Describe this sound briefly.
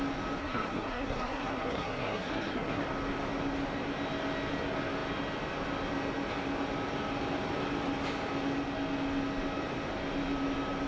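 Jet airliner engines at taxi idle: a steady whine over a rumbling roar, unchanging in level.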